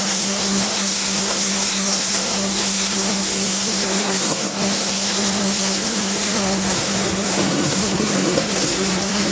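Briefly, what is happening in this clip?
Jet ski engine running at a steady pitch while underway, under a loud rushing hiss of wind on the microphone and water past the hull.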